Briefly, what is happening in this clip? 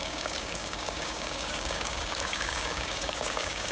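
Batter-coated salmon belly strips deep-frying in hot oil in a pan: a steady sizzle full of small crackles and pops.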